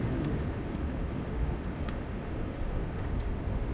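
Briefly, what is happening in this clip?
Thunderstorm: steady rain with rolling thunder.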